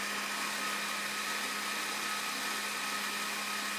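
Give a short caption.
Countertop blender running steadily on a liquid pudding batter, its motor giving an even hum under the whir of the mixing.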